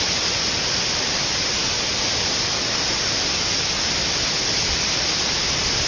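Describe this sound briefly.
Large waterfall: a steady, even rush of falling water.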